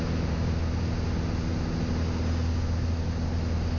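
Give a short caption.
Piper Cherokee 180's four-cylinder Lycoming engine and propeller droning steadily in flight, heard inside the cockpit under a steady hiss of airflow and cabin noise.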